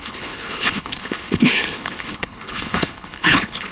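Footsteps crunching through dry grass and leaf litter, with brush scraping and twigs snapping as someone pushes through thick scrub. The crunches and crackles are irregular, with a sharper knock about one and a half seconds in.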